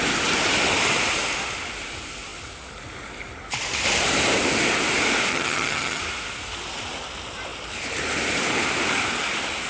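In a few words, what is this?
waves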